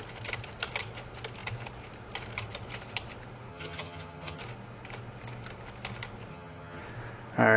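Computer keyboard being typed on: faint, irregular key clicks in quick runs with short pauses.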